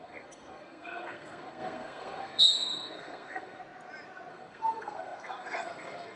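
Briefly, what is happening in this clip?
Background voices fill a large hall while wrestling shoes squeak on the mat.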